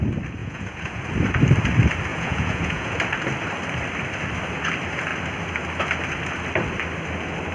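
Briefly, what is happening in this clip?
Heavy rain mixed with hail pelting down on paving, a loud steady hiss dotted with small impact ticks.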